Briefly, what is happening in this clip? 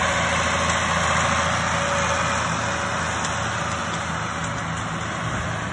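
Classic Ford diesel tractor running steadily under load while driving a New Holland 644 round baler through hay windrows.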